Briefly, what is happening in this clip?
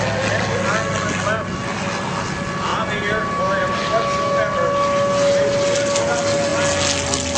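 Propeller airplanes with piston engines flying over.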